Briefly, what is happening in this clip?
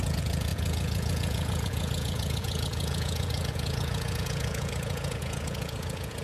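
Cessna 208B Grand Caravan's Pratt & Whitney PT6A turboprop engine and propeller running as the aircraft lands and taxis.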